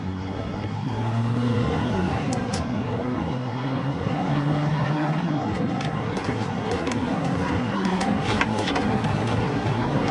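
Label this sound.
truck engine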